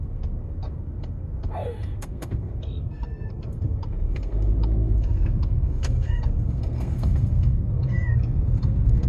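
Cat meowing from inside a plastic pet carrier in a car: about four short, plaintive meows, the first falling in pitch, the cries of a cat upset at being shut in the carrier. Under them is the car's low rumble, which grows louder about halfway through.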